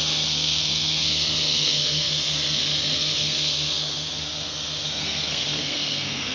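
Felder K 940 S sliding table panel saw running, a loud steady hiss over a low hum.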